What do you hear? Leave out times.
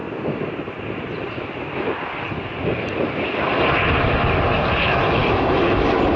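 Airbus A300-600 twin-engine jet freighter passing.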